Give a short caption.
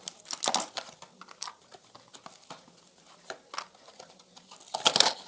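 Plastic lipstick tubes and lip pencils clicking and clattering against each other and a cardboard box lined with crinkly foil as they are taken out by hand.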